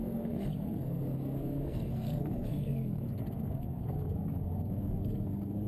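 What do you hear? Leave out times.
Subaru Impreza WRX's turbocharged flat-four heard from inside the cabin while driven hard, its note rising and falling again and again with throttle and braking.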